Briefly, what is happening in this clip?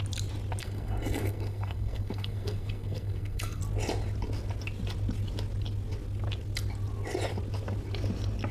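Close-up mouth sounds of eating ghugni (spiced pea curry): wet chewing and small lip and tongue clicks, over a steady low hum.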